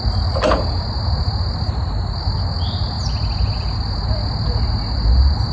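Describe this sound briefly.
Steady high-pitched insect chorus throughout, over a low outdoor rumble.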